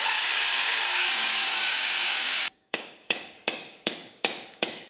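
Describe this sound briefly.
Workshop sequence.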